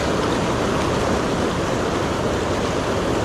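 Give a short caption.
River current rushing, a steady noisy rush of water.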